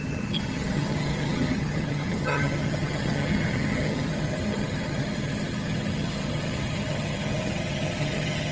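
Road traffic: motorcycle and van engines running close by, with a brief horn toot about two and a half seconds in.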